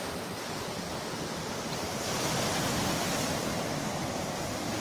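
Sea surf breaking and washing over shore boulders, a steady rush of water that swells louder about two seconds in.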